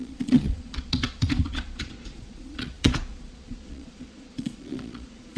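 Computer keyboard being typed on in short, irregular bursts of keystrokes.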